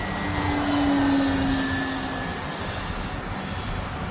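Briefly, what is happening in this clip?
Multiplex Acromaster Pro electric RC plane flying past.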